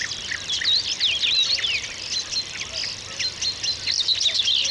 morning bird chorus, Mooste
late spring bird chorus